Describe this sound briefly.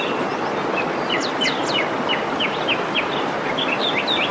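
Steady rush of falling water, with songbirds chirping over it in runs of quick short notes.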